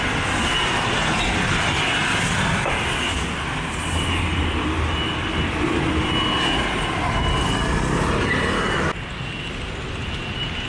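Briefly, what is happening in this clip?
City street traffic: scooters and cars running past, a steady mix of engine hum and tyre noise.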